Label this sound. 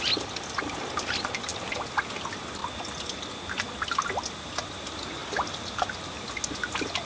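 bird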